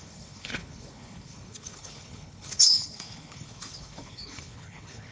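Dry leaves crackling and rustling as long-tailed macaques shift about on the ground, in scattered small clicks. About two and a half seconds in comes a brief high-pitched squeak with a sharp crackle, the loudest moment.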